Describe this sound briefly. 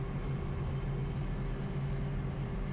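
Ursus 1224 tractor's six-cylinder diesel engine running steadily while the tractor drives at road speed, heard from inside the cab.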